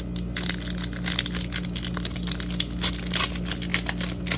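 Foil trading-card pack wrappers crinkling and crackling as they are handled: an emptied wrapper is put aside and a sealed pack is picked up. The crackling thickens about half a second in and goes on in irregular bursts.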